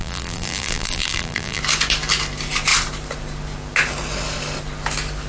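Small clicks and scratches of a matchbox and matches being handled, with a cluster of sharp strikes between a half and two and a half seconds in and the sharpest single one about three and a half seconds in, over a steady low hum.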